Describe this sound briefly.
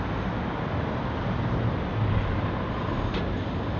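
Roundabout traffic: heavy lorries' diesel engines pulling round, with cars and tyre noise in between.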